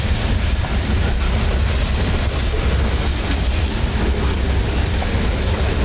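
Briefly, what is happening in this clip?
Gondola cars of a long freight train rolling past close by, a steady rumble with wheel-and-rail clatter.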